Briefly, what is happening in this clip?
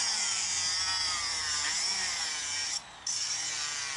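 Angle grinder with a cut-off disc cutting into the steel ball cage of a CV joint, its pitch wavering as the disc bites. It cuts in three passes.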